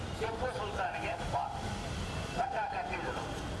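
A man speaking through a handheld microphone, in bursts with short pauses, over a steady low rumble.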